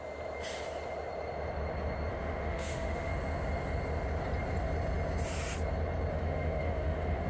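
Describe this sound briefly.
Union Pacific EMD SD70ACe diesel locomotive rolling slowly past.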